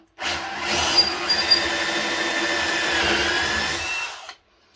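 Cordless drill with a 10 mm bit boring through stacked boards, its motor whining steadily under load. The pitch dips briefly a little after three seconds, and the drill stops about four and a half seconds in.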